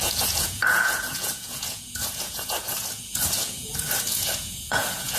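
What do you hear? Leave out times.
Stone pestle grinding a wet chilli and spice paste in a black stone mortar (Indonesian cobek and ulekan): repeated rubbing, crushing strokes of stone on stone. A few sharper knocks come through.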